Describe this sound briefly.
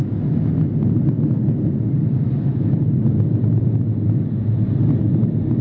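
Car in motion heard from inside the cabin.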